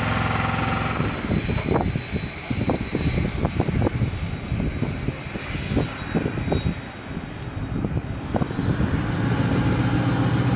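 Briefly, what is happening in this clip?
Flight-line machinery running: steady engine noise from aircraft ground support equipment and jet aircraft, its pitch and tone shifting several times.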